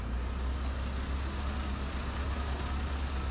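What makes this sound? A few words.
wheel loader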